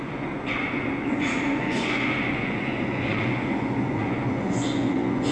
Inside the Juli Stoschek Collection building at the basement floor in a corridor with video works during the exhibition - number six: flaming creatures.
The sound of six different performance videos presented parallel on screens in a narrow, dark corridor.
This recording is part of the exhibition project - sonic states
soundmap nrw - sonic states, social ambiences, art places and topographic field recordings